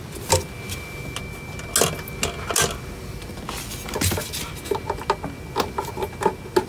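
Scattered clicks and knocks of audio cables and plug connectors being handled and plugged in on a workbench, the sharpest two about two and two and a half seconds in, then a run of small clicks.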